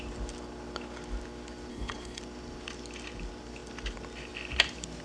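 Footsteps on carpet, soft thuds a little under a second apart, over a steady electrical hum from fluorescent ceiling lights. One sharp click stands out a little past the middle.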